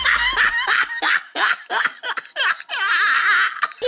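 Laughter: a quick run of short, high laughing bursts, then a lower-pitched laugh near the end.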